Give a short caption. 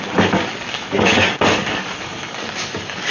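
Heavy NP231 transfer case being turned over and set down on a steel workbench: a handful of metal clunks and knocks with some scraping between them.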